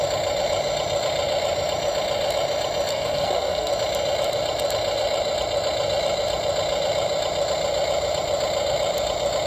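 Electric drive motors and gearing of an RC model excavator running with a steady mechanical whir, holding an even pitch throughout.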